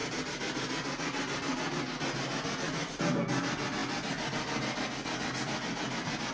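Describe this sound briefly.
Spirit box hissing with radio static, chopped by a fast, even stepping as it sweeps through stations.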